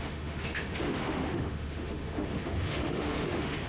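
Soft rustling and a few faint clicks over a steady low background hum, as a sleeping baby is laid down in a crib.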